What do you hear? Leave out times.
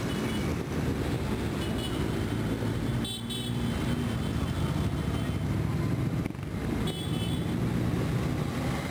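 A procession of motorcycles and scooters riding past one after another, their engines running steadily, with short horn toots several times among them.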